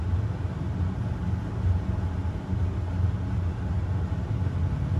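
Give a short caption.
A steady low mechanical hum and rumble, even in level throughout.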